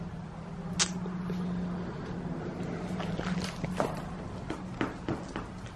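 Footsteps of sneakers on a wet concrete basement floor: scuffs and a scatter of short clicks and knocks, the sharpest about half a second in, more of them in the second half, over a steady low hum.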